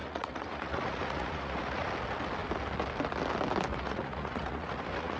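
Steady rain falling on a lake, a constant hiss dotted with many sharp ticks of individual drops close by.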